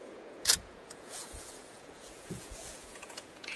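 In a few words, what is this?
shotgun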